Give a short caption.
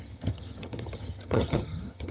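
Cardboard toy box and its plastic packaging being handled and opened: scattered taps and clicks.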